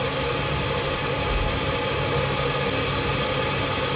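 Steady low hum with a faint hiss; two faint clicks about three seconds in.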